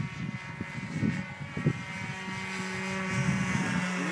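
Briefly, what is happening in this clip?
Radio-controlled model airplane's motor whining in a steady, many-toned drone as it makes a low pass overhead.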